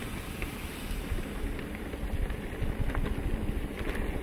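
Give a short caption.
A loaded bikepacking bike rolling over a rough dirt track, picked up by a handlebar-mounted camera: a steady low rumble of tyres and frame vibration with scattered small clicks and rattles, and wind on the microphone.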